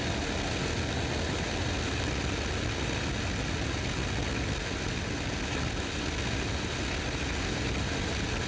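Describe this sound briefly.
Touring motorcycle under way.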